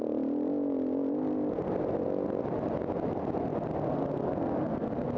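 KTM 350 EXC-F Six Days single-cylinder four-stroke enduro engine under way off-road. It pulls at a steady pitch for about a second and a half, then goes rough and unsteady as the throttle changes, and picks up a clear note again at the very end.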